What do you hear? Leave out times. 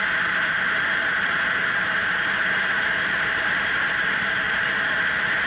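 Kawasaki Ninja 300's parallel-twin engine running at a steady speed while riding, with a steady rush of wind and road noise at the camera; no revving or gear changes.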